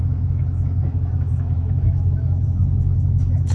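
Dodge Scat Pack's V8 running steadily at low revs, a constant low hum heard from inside the cabin.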